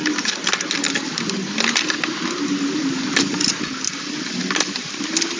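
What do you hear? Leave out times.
Long-handled bypass loppers snipping hollow plant stems, with repeated sharp snaps as the blades close and the clatter of cut stem pieces and tools on the workbench.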